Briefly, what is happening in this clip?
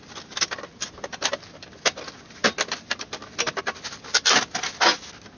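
Irregular sharp plastic clicks, snaps and knocks as the casing of an HP LaserJet 1010 laser printer is pried open and its covers unclipped by hand.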